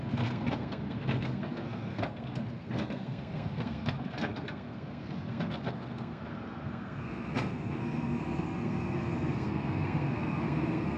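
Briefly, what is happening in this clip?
Hydraulic excavators at work: diesel engines running steadily, with frequent knocks and clanks from the digging.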